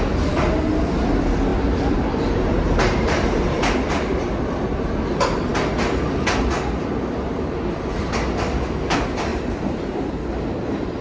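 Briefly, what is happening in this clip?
New York City subway train running along the track with a steady rumble and its wheels clacking irregularly over rail joints.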